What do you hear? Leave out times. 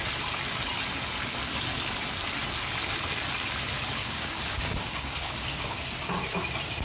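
Chicken pieces deep-frying in hot oil in an iron wok: a steady sizzle full of fine crackling, frying crisply.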